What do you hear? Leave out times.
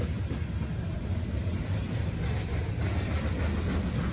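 Coal hopper cars of a freight train rolling past close by, their steel wheels on the rails making a steady heavy rumble with clattering over the rail joints.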